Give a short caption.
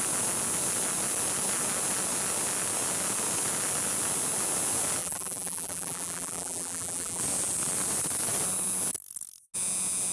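Cicada singing close to the microphone: a loud, unbroken, high-pitched buzz.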